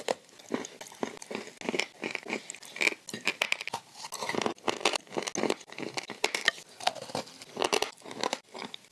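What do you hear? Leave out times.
A person biting and chewing shortbread cookies coated with clay paste and cream, close to a clip-on microphone.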